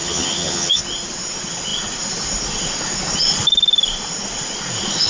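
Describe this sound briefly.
Night chorus of small tree frogs.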